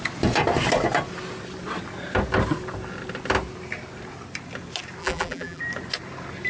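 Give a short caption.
Scattered light clicks and knocks around a small boat, some coming in quick bunches, over a quiet background, with a few brief high chirps.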